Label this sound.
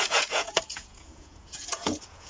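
hand saw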